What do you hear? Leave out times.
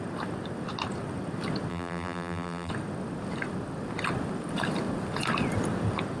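Footsteps crunching on dry grass stubble and bare earth: faint, irregular crunches at walking pace over a low steady hiss.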